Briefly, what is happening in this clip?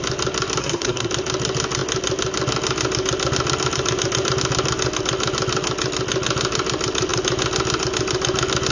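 Mauzer International chainstitch embroidery machine stitching at a steady speed while sewing a circle fill: a rapid, even clatter of stitches over a steady hum.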